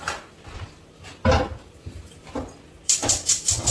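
Kitchen handling sounds from cookware and utensils: scattered light knocks and clicks, one firmer knock about one and a half seconds in, and a quick run of sharp clicks near the end.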